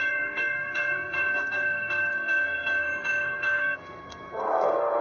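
A grade-crossing warning bell rings in even strokes, about three a second, and stops about four seconds in. Under half a second later a Norfolk Southern diesel locomotive's Nathan K5LA air horn starts sounding loudly for the crossing as the train approaches.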